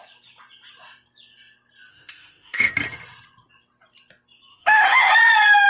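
Rooster crowing once near the end, one long call of about a second and a half that rises briefly and then falls slightly.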